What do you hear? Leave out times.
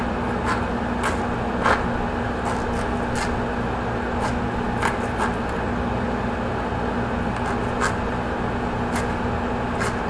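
Steady mechanical hum with irregular short clicks and scrapes over it, from a knife working the skin loose from a largemouth bass.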